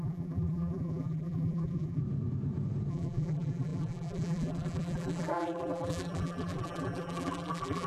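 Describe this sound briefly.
Diesel freight locomotive passing at a grade crossing.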